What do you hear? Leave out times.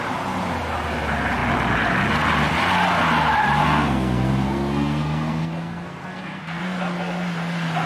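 Hillclimb race cars accelerating through a corner one after another, their engines revving up and dropping in pitch through gear changes.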